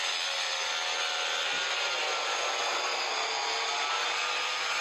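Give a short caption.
Electric power tool running steadily, a continuous hiss with a faint held whine that wavers slightly in pitch.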